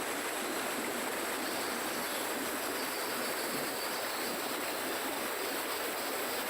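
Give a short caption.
River water flowing: a steady, even rush with no breaks.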